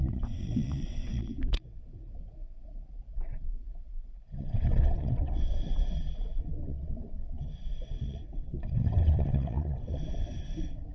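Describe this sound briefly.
Scuba diver breathing through a regulator underwater.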